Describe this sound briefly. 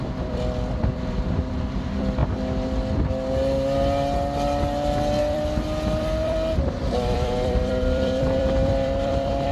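BMW M2 Competition's twin-turbo straight-six pulling hard on track, the revs climbing steadily and dropping sharply at each upshift.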